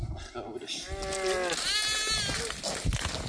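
A lamb bleating twice, about halfway through: first a lower call, then a higher, wavering one. A single sharp thump comes near the end.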